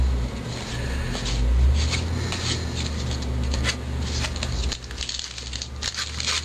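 Topps 206 baseball cards being flipped and shuffled through by hand, with short clicks and scrapes of card stock rubbing and tapping against card, over a low rumble that fades out about four and a half seconds in.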